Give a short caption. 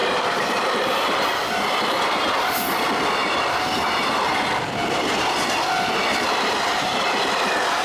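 Container freight trains passing close by: wagons rumbling and clattering over the rail joints.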